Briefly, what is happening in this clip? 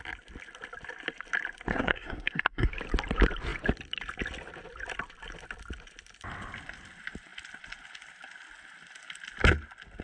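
Underwater sloshing and gurgling water heard through a GoPro's waterproof housing, with irregular sharp knocks and clicks.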